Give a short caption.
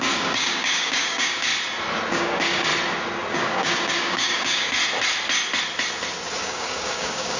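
Oxy-acetylene torch hissing steadily as it heats a wrought-iron collar band.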